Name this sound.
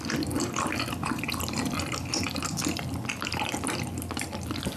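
eating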